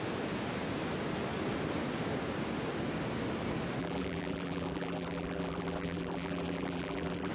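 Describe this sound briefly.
Ocean surf breaking on a beach.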